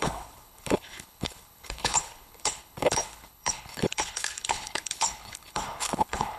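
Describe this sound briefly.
Hatchet chopping wood, splitting kindling from a log.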